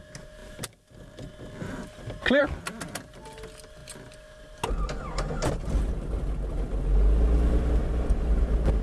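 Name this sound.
aircraft engine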